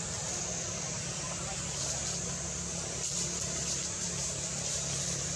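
Steady outdoor background noise: a low, even hum under a high hiss, with no distinct events.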